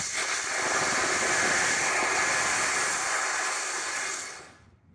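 Sugar Shot 75 mm five-grain sugar-propellant solid rocket motor firing: a loud, steady rushing roar for about four and a half seconds that fades and stops as the motor burns out. The burn 'sounded real good'.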